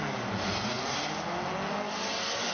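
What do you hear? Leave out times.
Turbocharged 1955 Volkswagen Beetle with a 2.0 ABA four-cylinder running at full throttle down the drag strip and passing by, its note sweeping in pitch as it goes.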